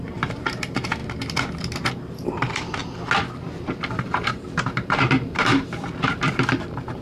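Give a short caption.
Small screwdriver backing out the screws that hold the windshield in a hard plastic R/C car body, with irregular clicks, scrapes and taps as the shell is handled on a wooden table.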